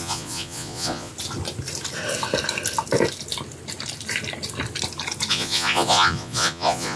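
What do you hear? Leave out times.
A husky eating wet food from a plastic slow-feeder bowl: faint, irregular chewing and biting clicks.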